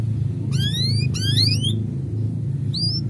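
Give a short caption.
Male canary giving sharp rising 'cuit' calls.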